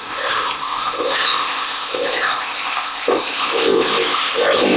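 Mushrooms frying in masala and oil in a kadai, sizzling steadily, while a spatula stirs and scrapes against the pan in several irregular strokes, the strongest near the end.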